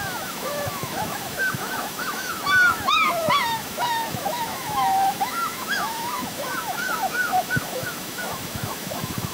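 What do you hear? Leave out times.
Puppies whining and whimpering, faint short calls that rise and fall in pitch, coming in little clusters of several at a time.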